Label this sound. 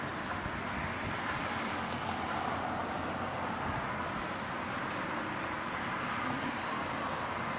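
traffic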